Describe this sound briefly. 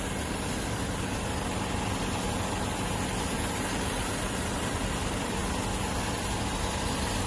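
Trukr Stik truck vacuum, powered by the truck's compressed air, running with a steady loud hiss of rushing air over a low engine rumble.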